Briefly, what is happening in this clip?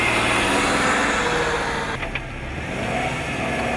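A Jeep concept's engine running at low speed as it crawls over a rough trail and slickrock, its note swelling and easing several times as the throttle is worked.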